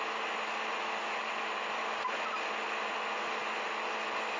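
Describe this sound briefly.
Steady hiss and hum of room tone.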